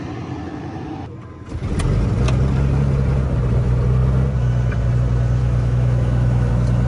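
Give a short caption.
Steady apron noise.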